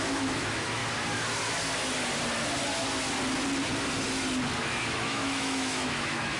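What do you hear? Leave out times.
Pack of hobby stock race cars running at speed on a dirt oval, several V8-type engines revving and easing off through the turns so their pitches rise and fall over one another.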